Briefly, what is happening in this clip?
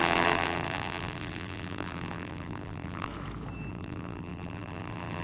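The eight electric motors and propellers of a large radio-controlled scale model of the Hughes H-4 Hercules flying boat, taxiing on water with the hull rushing through the spray.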